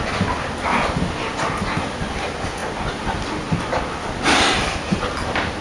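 An adult American Akita and a puppy play-wrestling: breathy huffs and snuffles with scuffling, the loudest a short huff about four seconds in.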